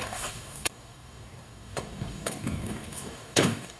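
A kick scooter knocking and clattering on a board on the ground. There are a few light clicks, then one loud clack near the end.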